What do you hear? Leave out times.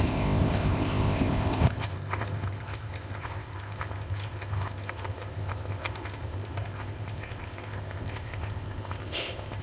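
Sweet and sour sauce and vegetables sizzling in a wok.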